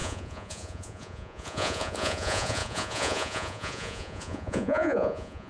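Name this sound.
hair handling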